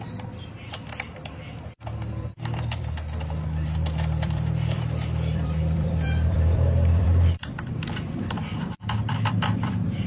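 Clicks and taps of plastic parts being handled as a screw and knob are fitted through a light fixture's hinged plastic bracket, over a low steady rumble that stops and starts abruptly at several points. A quick run of sharp clicks comes near the end.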